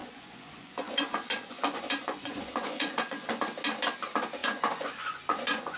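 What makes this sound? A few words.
frying pan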